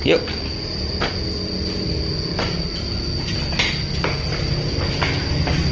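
A toddler's light footsteps in plastic sandals on a concrete floor, a few faint scuffs and taps, over a steady high-pitched whine.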